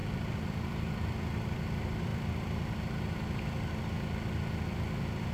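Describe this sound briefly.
Concrete mixer trucks' diesel engines running as the drums turn and discharge concrete down the chutes: a loud, constant low drone.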